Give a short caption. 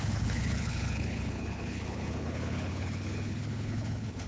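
Motorcycle engine running under way, with wind noise on the microphone.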